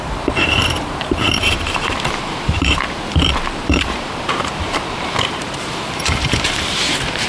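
Axe blade scraping shavings off a stick of fatwood (resin-rich pine) on a wooden stump, in short irregular strokes, each a brief scrape. In the second half the strokes give way to softer scattered ticks and rustles.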